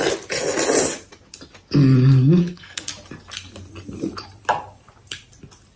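Khao piak sen noodles slurped off chopsticks in two quick, hissing sucks. A short hummed 'mm' of enjoyment follows about one and a half seconds in, then soft chewing and small clicks as she eats.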